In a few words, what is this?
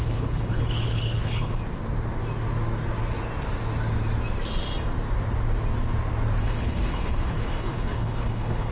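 bird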